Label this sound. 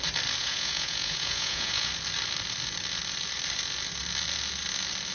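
MIG welder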